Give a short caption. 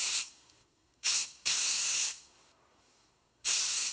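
Aerosol spray paint can hissing in a series of short bursts, about five in all, as paint is sprayed onto water for hydro dipping.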